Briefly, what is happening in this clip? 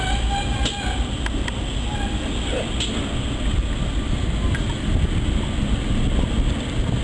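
Railway locomotive moving slowly past.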